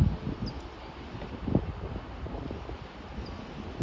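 Wind buffeting the microphone in uneven low gusts over faint outdoor ambience, loudest right at the start.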